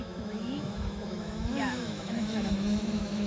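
DJI Phantom 4 Pro quadcopter hovering, its propellers giving a steady buzzing hum that grows a little louder in the second half.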